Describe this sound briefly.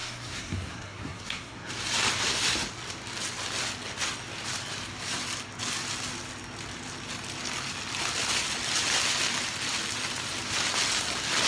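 Plastic packaging crinkling and rustling in irregular bursts as wrapped goods are rummaged through and unpacked.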